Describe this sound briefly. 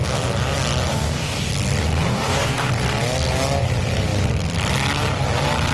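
Several compact demolition derby cars' engines revving hard and constantly, pitch rising and falling as they accelerate and push. Occasional sharp bangs of metal impacts come through.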